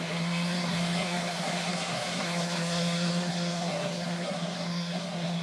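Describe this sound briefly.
Large John Deere tractor towing an air seeder and disc drill through a field, its diesel engine running at a steady working pitch.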